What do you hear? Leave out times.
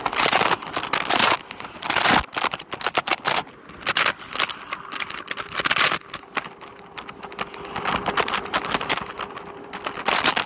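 Lime electric kick scooter being ridden: continuous, irregular rattling and road noise from the deck and small wheels over the street surface. A faint steady whine runs under it, and the rattling eases briefly a couple of times.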